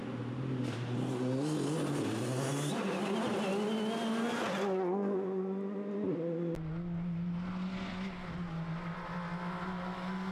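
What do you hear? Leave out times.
Small 1.0-litre three-cylinder rally cars (Toyota Aygo, Peugeot 107) driven flat out one after another on a loose gravel stage. The engine note rises and falls with gear changes and throttle lifts, and the tyres scrabble over the gravel.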